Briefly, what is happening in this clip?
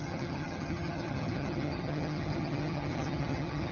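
Diesel engine of a Kenworth garbage truck with a Curbtender automated side-loader body, running steadily.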